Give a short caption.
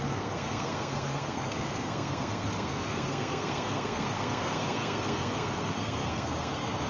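Steady rain falling, an even wash of noise with no break.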